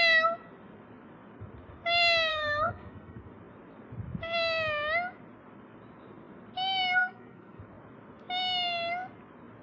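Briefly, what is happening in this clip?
Domestic cat meowing over and over.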